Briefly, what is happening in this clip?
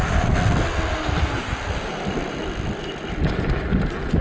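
Dualtron Thunder electric scooter riding along: wind buffeting the microphone and rumbling tyre noise on the road.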